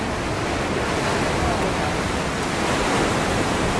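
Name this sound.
ocean surf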